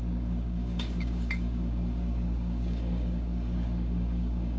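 A steady low mechanical hum with a fast, even throb, and a couple of light clicks about a second in.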